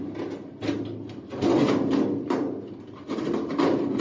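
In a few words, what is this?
metal shelf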